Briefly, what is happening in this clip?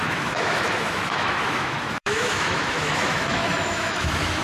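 Ice hockey practice on a rink: skates scraping the ice.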